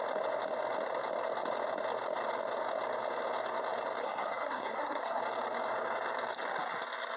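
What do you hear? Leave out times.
Craftsman 6-inch metal lathe running, its spindle driving a gear cutter through a steel change-gear blank: a steady hum with a fast rattle of tooth cuts.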